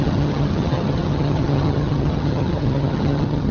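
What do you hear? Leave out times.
Steady road and wind noise inside the cabin of a BMW 330d at Autobahn speed, with its straight-six diesel running underneath.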